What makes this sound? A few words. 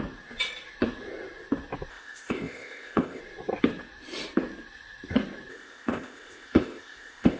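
footsteps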